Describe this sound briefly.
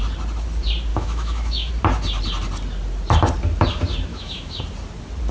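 Soft pastel stick rubbed across pastel paper in short strokes, a faint scratchy rubbing.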